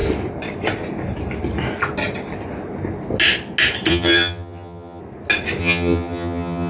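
Spoons and forks clinking and scraping on plates as two people eat, in scattered small clicks. About halfway through comes a quick run of three or four louder clinks.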